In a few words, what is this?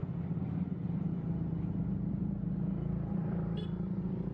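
passenger train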